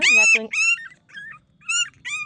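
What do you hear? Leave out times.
Yorkshire terrier puppy whimpering in a series of short, high-pitched whines while its muzzle is held open to show its teeth, protesting the handling.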